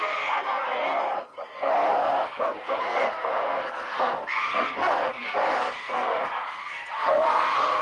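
A troop of man-apes screaming and hooting all at once in an agitated display, many shrieking calls overlapping, with a brief lull about a second in.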